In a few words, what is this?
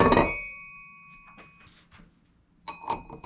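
ratchet wrench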